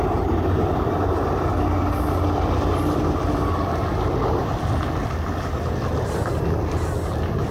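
Low, steady rumble of a truck driving away down the road, easing off a little about halfway through.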